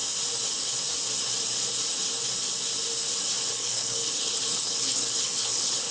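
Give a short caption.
Sandpaper held against the inner braking surface of a brake drum spinning in a lathe: a steady hiss over a low, even hum. The 120-grit paper is knocking down the drum's high spots so the brake shoes bed in better.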